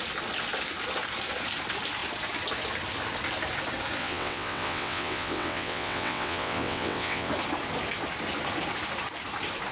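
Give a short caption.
Heavy thunderstorm rain pouring steadily.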